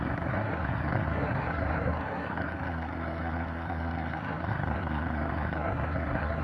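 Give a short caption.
New Holland compact tractor's diesel engine running steadily.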